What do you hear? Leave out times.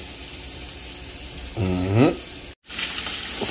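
Bacon frying in a hot nonstick skillet, a steady soft sizzle.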